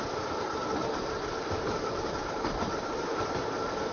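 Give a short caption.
Narrow-gauge electric tram running along the track, heard from its open top deck.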